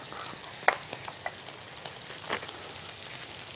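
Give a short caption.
Pieces of skin-on fish sizzling quietly in oil in a frying pan, with a steady hiss and scattered sharp spits and pops from the fat.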